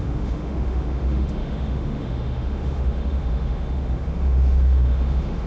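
Low steady background rumble that swells briefly about four seconds in.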